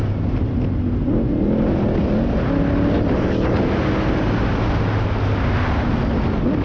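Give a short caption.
Yamaha R1 1000cc four-cylinder engine of a stage 1 tuned super quad under way, its note rising and falling several times as the throttle is opened and closed through the gears.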